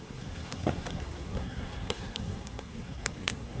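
Wood campfire of sticks and logs burning, with scattered sharp crackles and pops over a low steady rumble.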